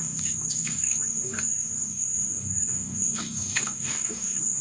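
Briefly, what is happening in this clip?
Steady high insect buzz from the flooded forest. Over it are drips, light splashes and knocks as a gillnet is paid out from a wooden canoe.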